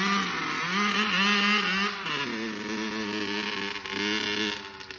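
Honda CR85R single-cylinder two-stroke dirt bike engine revving high, with a brief dip about half a second in and a drop to a lower note about two seconds in. The engine gets quieter near the end.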